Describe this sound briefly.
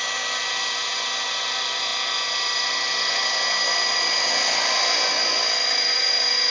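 Align T-Rex 600 radio-controlled helicopter running: a steady high whine from its motor and drivetrain with the whir of the spinning main rotor.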